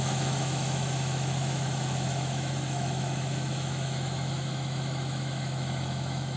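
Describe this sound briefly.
John Deere tractor's diesel engine running steadily while it pulls a rotary tiller through flooded paddy mud.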